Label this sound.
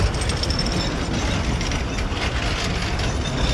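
steam train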